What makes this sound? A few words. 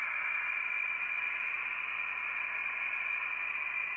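radio static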